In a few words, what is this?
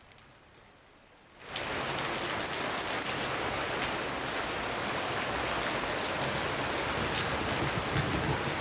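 rain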